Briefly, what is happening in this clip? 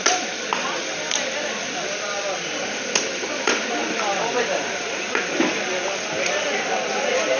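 A heavy fish-cutting knife chopping through a large catfish onto a wooden log block.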